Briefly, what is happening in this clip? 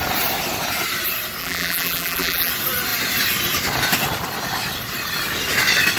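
Doublestack container freight train passing close at speed: a steady rumble and clatter of steel wheels on the rails.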